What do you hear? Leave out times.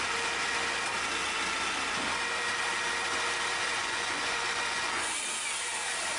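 Tajfun XE 10 sawdust extractor fan running steadily, pulling air and sawdust through a flexible hose.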